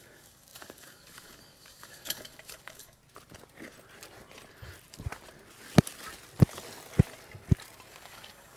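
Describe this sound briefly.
A bicycle jolting along a rough dirt track, its frame and parts giving irregular knocks and clatter.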